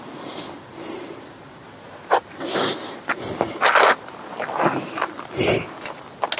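Brake pads and a caliper carrier being handled and set down on a plastic bag: a series of scattered light clicks and knocks with some plastic rustling.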